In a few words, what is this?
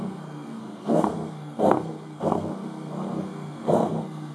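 car exhaust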